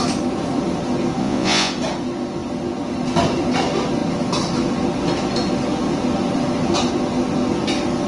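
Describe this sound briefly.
Steady drone of a commercial kitchen's extractor hood and wok stove running.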